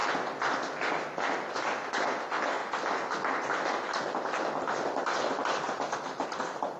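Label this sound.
applause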